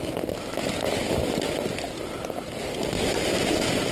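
Leaves and brush rustling with irregular sharp twig snaps and cracks as someone pushes through dense undergrowth, the loudest crack a little after two and a half seconds in.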